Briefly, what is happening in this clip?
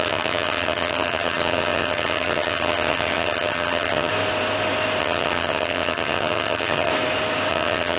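Vacuum cleaner running steadily with a constant whine, its hose drawing dust off the fins of a split AC indoor unit's evaporator coil.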